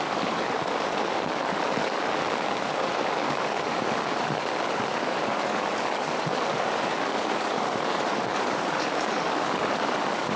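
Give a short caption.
Heavy tropical rain falling steadily, a dense hiss scattered with sharp ticks of individual drops.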